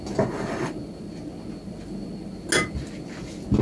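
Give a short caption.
Scattered sharp knocks and clicks of kitchen utensils against a work surface, about a dozen at irregular intervals.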